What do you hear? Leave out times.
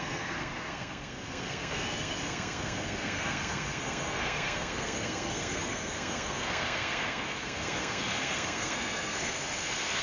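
Boeing 757-200 jet airliner touching down and rolling out: a steady jet-engine rumble with thin whines that climb slowly in pitch.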